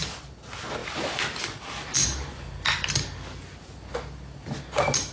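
Clay casino chips clicking together in a player's fingers: a scattered series of short, sharp clicks, with playing cards being gathered off a felt table.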